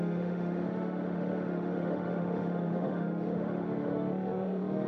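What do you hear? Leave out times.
Motorcycle engine running steadily while riding.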